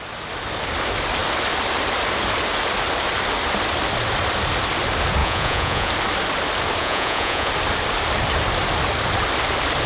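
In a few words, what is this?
creek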